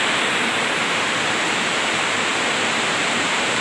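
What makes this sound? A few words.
rain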